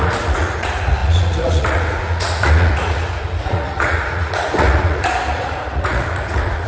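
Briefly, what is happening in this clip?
Table tennis rallies: the celluloid ball clicking sharply off the rackets and the table in quick back-and-forth strikes, over a steady low hum.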